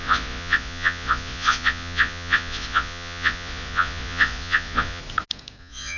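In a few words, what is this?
phone keyboard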